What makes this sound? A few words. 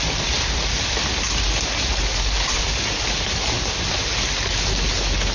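rain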